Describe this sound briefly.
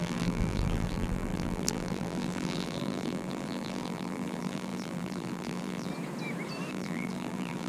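Small birds chirping and trilling over a steady outdoor background hiss.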